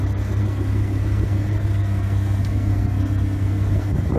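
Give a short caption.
Engine of a Tumbler-style Batmobile replica idling steadily.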